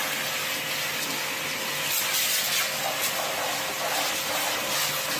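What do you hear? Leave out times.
Hiroma electric pressure washer running, its motor hum with a steady whine under the hiss of the water jet spraying a car's bodywork.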